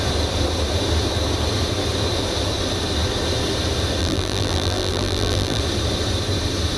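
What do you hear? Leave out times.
Passenger train carriage rolling steadily along the track, with a continuous rumble of wheels on rail.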